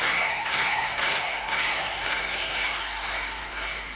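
Audience applause fading out, the claps growing fainter and sparser. Faint short high-pitched tones sound over it.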